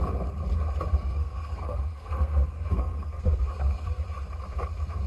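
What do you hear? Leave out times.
Water rushing and splashing past a small sailing trimaran's hulls as it moves under sail, with a low rumble of wind on the microphone that rises and falls throughout and is the loudest part.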